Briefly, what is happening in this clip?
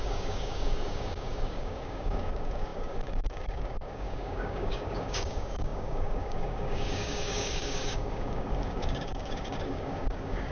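Diesel locomotive at the head of a freight train approaching slowly, its engine running with a steady drone and rumble.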